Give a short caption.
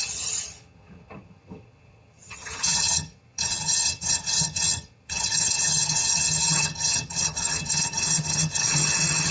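Compressed air blown through a car's rear brake lines to purge old brake fluid. After a few short bursts, the hiss starts and stops in a choppy sputter as fluid is forced out.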